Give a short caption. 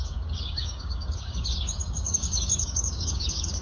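Many birds chirping and singing in a dense chorus, over a steady low rumble.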